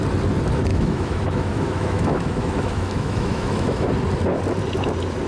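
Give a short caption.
Steady low rumble of wind buffeting the camera microphone together with tyre noise from a bicycle rolling along a cycle path, with car traffic on the road alongside.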